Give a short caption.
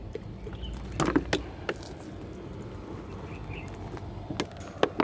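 Water poured from a plastic bottle into a cat's water bowl, amid scattered sharp clicks and crackles from handling the bottle and stepping on dry leaf litter.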